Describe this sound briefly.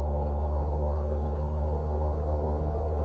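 Steady engine drone and road noise from a vehicle cruising at around 40 mph: an even low hum with a few held tones above it, unchanging throughout.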